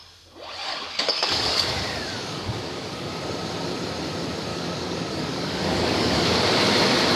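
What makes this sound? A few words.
truck engine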